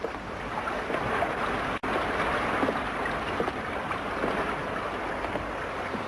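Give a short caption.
Mountain river rushing over rapids.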